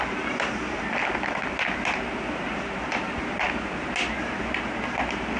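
Pencil drawing curved lines on paper: scattered short, irregular clicks and ticks over a faint steady hiss.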